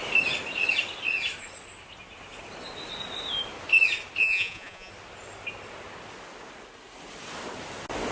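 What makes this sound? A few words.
birds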